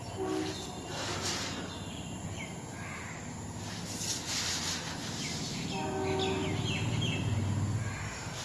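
Outdoor background noise: a low engine rumble that grows louder in the second half, with a few short tooting tones.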